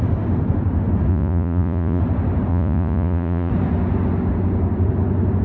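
A car driving at speed, heard from inside the cabin: steady low road and engine noise.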